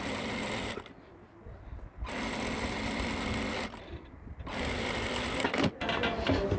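Typical industrial sewing machine stitching in three short runs with brief stops between, sewing a narrow tuck along a fold of fabric. A couple of sharp knocks come about five and a half seconds in.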